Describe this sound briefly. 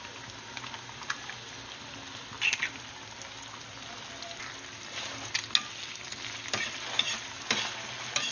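Sliced bitter melon (ampalaya) frying in oil in a metal pan: a steady sizzle with sharp pops of spitting oil.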